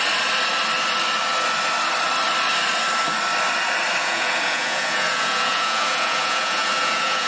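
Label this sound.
hair dryer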